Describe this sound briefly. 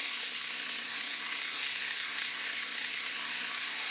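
Renault Clio 1.2 Energy four-cylinder engine, run without oil or coolant, starting up after a few small clicks and running loudly with a strong hissing noise.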